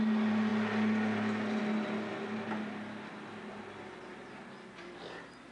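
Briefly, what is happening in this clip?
A couple of sharp knocks of toys being handled.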